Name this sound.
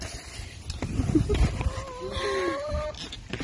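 chicken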